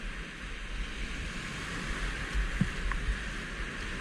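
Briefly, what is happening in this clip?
Whitewater rapids rushing around a kayak's hull, heard close from the boat, with a few low thumps.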